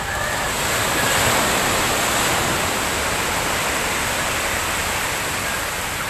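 Small sea waves breaking on the beach: a steady rush of surf that swells about half a second in and then slowly eases.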